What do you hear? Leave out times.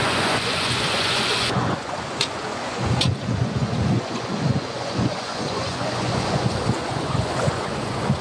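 Fast-flowing floodwater rushing and churning as it pours over a road embankment: a loud, steady roar of water.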